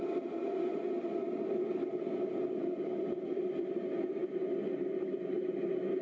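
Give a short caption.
A rocket motor firing, heard from a camera mounted on the rocket: the noise starts suddenly at ignition and liftoff, runs loud and steady through the climb.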